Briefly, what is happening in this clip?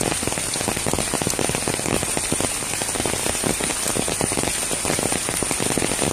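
Steady rain pattering onto the surface of a flooded river, a dense hiss of many small drop impacts.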